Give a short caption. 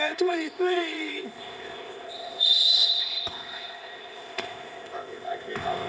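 Basketball game in a gym: a ball bouncing on the hardwood floor and voices calling out around the court.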